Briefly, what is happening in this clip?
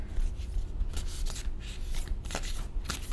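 A deck of large, non-glossy oracle cards being shuffled by hand.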